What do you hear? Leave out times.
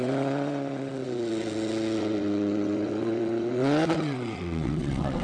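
Portable fire-sport pump's engine idling.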